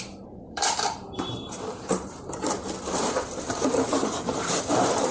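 Cardboard clock box being opened and handled: scattered taps and clicks, then a longer stretch of scraping and rustling as the box is tipped open.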